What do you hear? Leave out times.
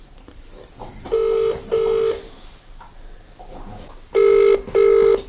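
British ringback tone from a mobile phone on speakerphone.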